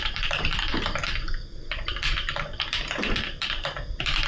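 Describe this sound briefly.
Fast, continuous typing on a mechanical keyboard fitted with lubed KTT Strawberry linear switches, an acrylic plate and Akko cherry-profile keycaps.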